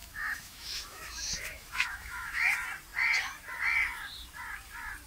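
A crow cawing repeatedly, a series of short harsh calls about two a second, louder in the second half.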